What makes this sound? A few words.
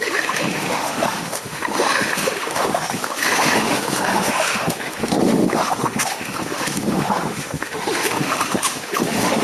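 kayak paddle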